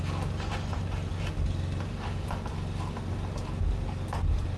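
Palette knife dabbing and smoothing paint on a canvas, giving a few light, irregular ticks over a low steady hum.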